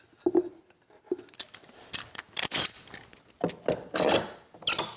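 Wooden clamping cauls knocking on a glued panel and bar clamps being set and tightened over them: a run of sharp clicks and knocks, with a longer rattling, scraping stretch a little past three and a half seconds in.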